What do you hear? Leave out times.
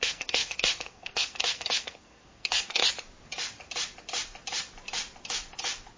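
Spray bottle misting water over unbaked choux pastry on a baking tray before it goes into the oven: a quick series of about twenty short hisses, one per trigger squeeze.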